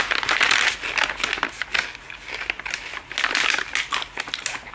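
Rustling, crinkling handling noise close to the microphone, with many irregular small clicks and scrapes as things are moved about and handled.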